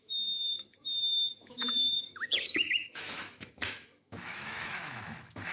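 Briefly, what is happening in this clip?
Small birds chirping and trilling, with a few knocks as ingredients are tipped from a measuring cup into a blender jar.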